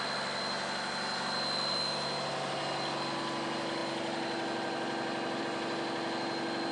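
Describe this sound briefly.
Cummins NTA855G3 turbocharged six-cylinder diesel of a 400 kVA generator set being started.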